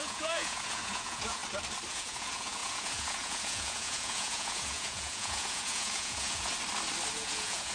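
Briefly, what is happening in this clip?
Shopping cart being towed fast over a gravel road: a steady rushing noise full of constant rattling from the cart's wheels and wire basket shaking on the rough surface.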